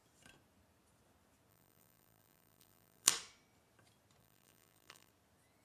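Wire egg slicer closing through a hard-boiled egg: the wire frame snaps down against the metal base with one sharp clack and a short metallic ring about two and a half seconds in. Fainter clicks of the slicer's metal parts come before and after.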